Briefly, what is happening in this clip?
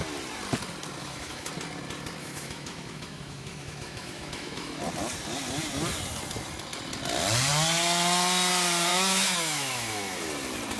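Chainsaw revving up and cutting into a felled tree trunk in four long bursts, its pitch dipping and wavering under load, with the engine dropping back to a lower, quieter run between cuts.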